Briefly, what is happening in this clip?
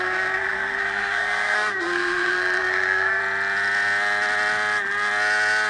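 Motorcycle engine heard from on the bike.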